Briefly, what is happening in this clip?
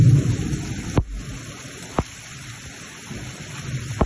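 Heavy rain pouring steadily, with water rushing through a flooded street.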